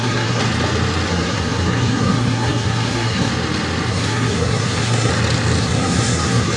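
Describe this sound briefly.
Old John Deere tractor's engine running under load, driving a PTO-driven shredder that chops olive prunings into mulch.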